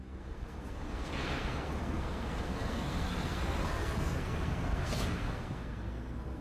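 City street traffic: vehicles passing over a steady low rumble, with a short sharp hiss about five seconds in.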